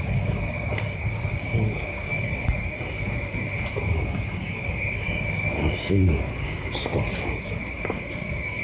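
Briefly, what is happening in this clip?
A chorus of night insects trilling steadily in several high, fast-pulsing layers.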